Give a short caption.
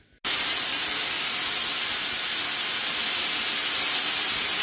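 A ZVS-driven spark-gap Tesla coil, fed by two flyback transformers in parallel, arcing continuously with a loud, steady, harsh high hiss from its sparks.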